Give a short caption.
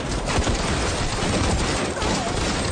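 Sustained automatic gunfire, a continuous rapid stream of shots from a heavy machine gun.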